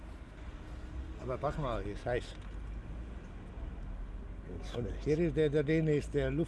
Maribor, Pristaniska ulica - model car specialist explains
the pilot explains some details about the control cars
Maribor, Slovenia, 1 August 2012, 19:10